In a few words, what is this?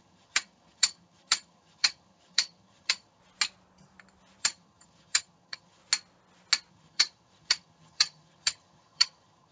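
flint and steel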